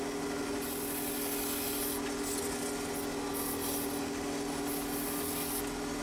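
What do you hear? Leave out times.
Crop sprayer's engine and drive running steadily under load, heard inside the cab while it drives along the field: a constant drone with a strong steady hum.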